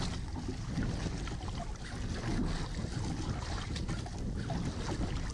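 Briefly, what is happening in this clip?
Choppy sea water splashing and slapping against the hull of a wooden outrigger boat, with wind buffeting the microphone in an irregular low rumble.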